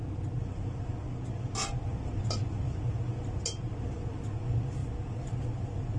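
Three light metal clinks as a stainless-steel wok on the stovetop is handled, about two seconds in, then two and a half, then near four seconds, over a steady low hum.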